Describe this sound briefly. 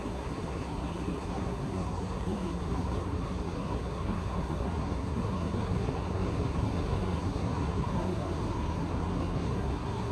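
Diesel passenger train pulling into a station.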